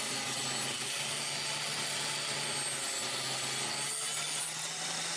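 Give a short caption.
Table saw running and ripping small wood offcuts into strips one after another, its pitch wavering as each piece is pushed through the blade.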